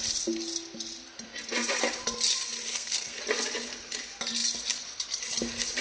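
A wooden spoon scraping and knocking against a metal bowl as washed, wet rice is scraped out of it into a cooking pot, giving irregular clinks and scrapes.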